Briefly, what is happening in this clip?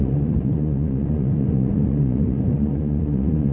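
Airliner cabin noise in flight: the steady, loud low rumble of engines and rushing air heard from inside the cabin.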